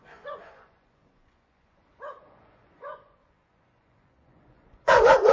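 Small dog barking at a snake: a few short, spaced yaps, then a loud, fast run of barking near the end.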